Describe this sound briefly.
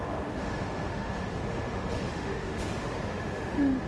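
Steady background hum of a large airport terminal hall.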